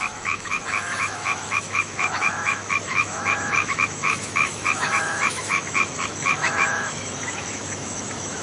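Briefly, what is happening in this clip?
A chorus of frogs croaking.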